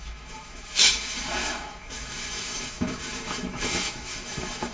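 A sharp click about a second in, then a knife slitting packing tape and cardboard rustling and scraping as a shipping box is cut open.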